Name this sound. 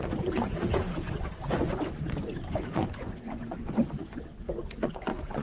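boat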